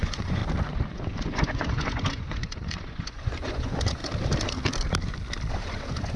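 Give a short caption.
Mountain bike descending a rough grass and dirt trail: wind buffeting the camera microphone, tyres rumbling over the ground, and the bike rattling with many small knocks over bumps.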